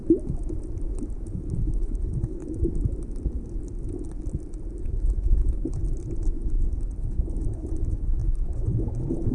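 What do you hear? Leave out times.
Underwater water noise heard through a submerged camera: a low, muffled rumbling and sloshing, with a fine steady crackle high above it.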